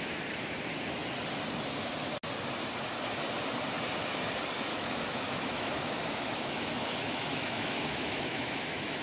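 Steady rushing of a stream's rapids, an even wash of water noise with a momentary dropout about two seconds in.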